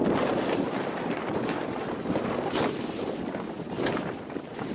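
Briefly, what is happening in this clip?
Big winter storm waves surging and breaking against a concrete seawall, under strong wind buffeting the microphone.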